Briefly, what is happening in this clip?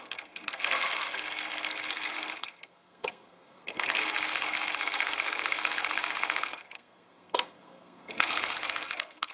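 Dürkopp Adler 669 post-bed industrial sewing machine stitching in several start-stop runs.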